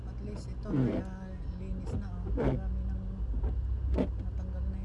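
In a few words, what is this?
windshield wiper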